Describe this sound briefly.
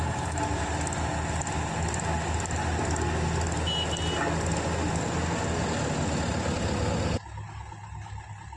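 Heavy diesel engines running.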